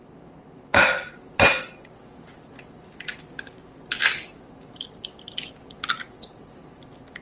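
An egg knocked twice against the rim of a bowl, two sharp taps less than a second apart, then small crackles as the cracked shell is pried open and pulled apart.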